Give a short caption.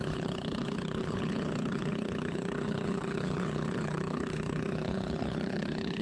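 Four-stroke kart engines at racing speed, heard from on board the narrator's Briggs & Stratton LO206 kart: a steady, loud engine note with other karts' engines around it and wind rumble on the microphone.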